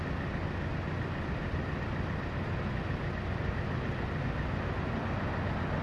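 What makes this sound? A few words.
mechanical hum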